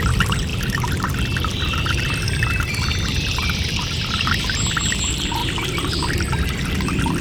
Beselich Niedertiefenbach, Ton - source of little creek
source of a little creek. unavoidable plane noise.
Germany